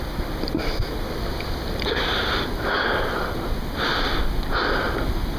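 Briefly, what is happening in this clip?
A person's breathing close to the microphone.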